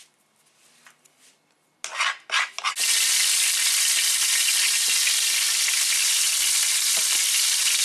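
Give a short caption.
Chunks of venison going into hot oil in a large frying pan and sizzling steadily as they sear.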